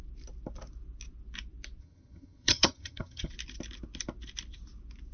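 Small plastic clicks and rattles as a GoPro action camera is fitted onto its plastic snap mount and thumbscrew, with two sharp, louder snaps close together a little under two and a half seconds in. A steady low hum runs underneath.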